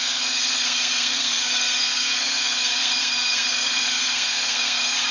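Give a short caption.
Cordless drill boring three pilot holes into the cast iron head of a round-column mill-drill.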